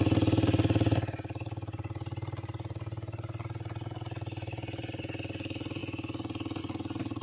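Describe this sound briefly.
Small engine running steadily with an even pulsing beat.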